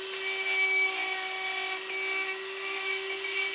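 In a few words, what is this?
grinder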